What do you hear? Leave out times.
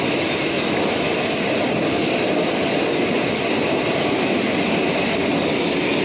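A large flock of small birds chirping all at once, a dense, continuous chatter of many overlapping calls, over a steady low rumble.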